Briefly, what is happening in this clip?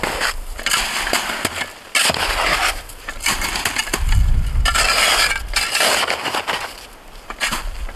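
Irregular crunching and snapping with many sharp knocks and clicks, and patches of low rumble.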